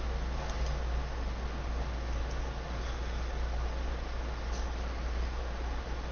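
Steady low hum of background room noise, with a few faint, light ticks from a hex key on the valve block's mounting bolts as they are tightened.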